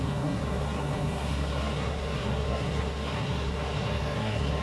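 Powerhorse 2000-watt gasoline portable inverter generator running steadily at raised engine speed, a button on its panel having been pressed to rev it up.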